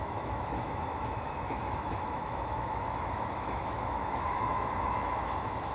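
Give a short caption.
Electric commuter train running along the track, heard from inside the front car.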